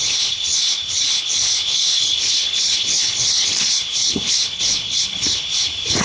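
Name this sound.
insect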